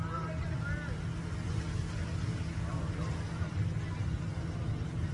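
A steady low rumble throughout, with faint, indistinct voices in the background.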